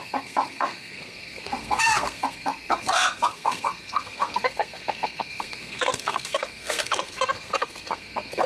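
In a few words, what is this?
chicken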